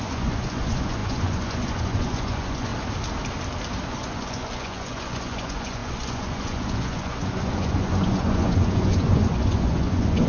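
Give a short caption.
Steady rain with many small drop ticks.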